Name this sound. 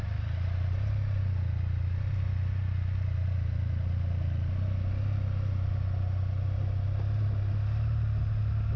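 motorcycle engine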